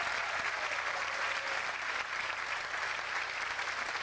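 Audience applauding, dense steady clapping.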